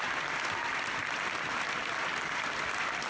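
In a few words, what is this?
applause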